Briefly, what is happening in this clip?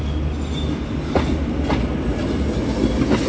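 71-605 (KTM-5) trams running on street track.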